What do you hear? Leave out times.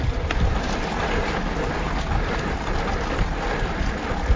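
Wind buffeting a moving cyclist's microphone in irregular gusts, over a steady hiss of road-bike tyres rolling on asphalt.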